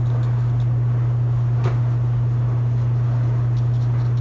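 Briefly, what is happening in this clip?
A steady low hum.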